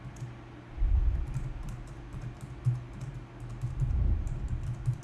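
Typing on a computer keyboard: irregular quick key clicks as an email address is entered. Under them runs a low steady hum, with louder low bumps about a second in and again around four seconds.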